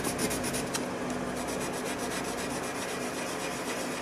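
A white Prismacolor colored pencil scratching quickly back and forth on paper, blending white over a skin-tone layer. The strokes stop with a small tick about a second in, leaving faint room hum.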